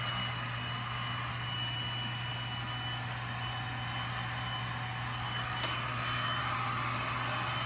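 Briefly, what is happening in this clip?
Heat gun blowing hot air over wet resin to keep it moving.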